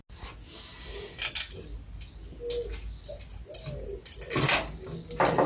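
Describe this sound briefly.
Metal clicks, clinks and scrapes from exhaust springs being hooked and stretched onto the slip joint of a stainless 4-into-1 exhaust with a spring-hook tool.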